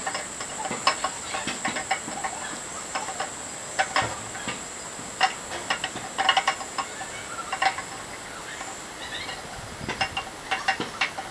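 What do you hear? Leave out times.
Irregular light metallic clicks and taps as the camshaft of an L76 6.0 LS V8 is turned and eased out of the engine block by hand, worked on a bolt threaded into its nose.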